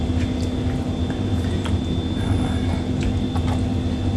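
Steady low machine hum with a faint high whine, with a few light clicks and taps from plastic basin and tub being handled.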